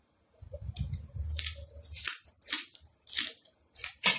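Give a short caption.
Close-miked chewing of a mouthful of food, with wet, squishy mouth sounds and irregular bursts of crisp crunching.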